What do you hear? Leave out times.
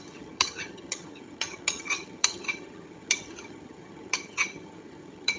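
A spoon scraping and clinking against the inside of a glass bowl.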